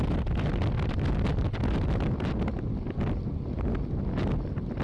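Heavy wind buffeting on a rear-facing Cycliq bike camera's microphone as the bike rides at speed, mixed with road rumble and frequent short rattles.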